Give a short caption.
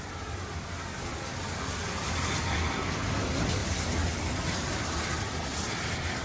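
Steam-hauled train headed by GWR Castle class 4-6-0 7029 Clun Castle, arriving and drawing up to and past the listener.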